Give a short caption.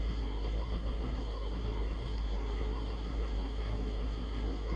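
Farm tractor's diesel engine running steadily close to the microphone.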